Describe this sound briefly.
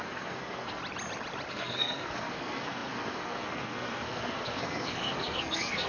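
Steady rush of flowing water.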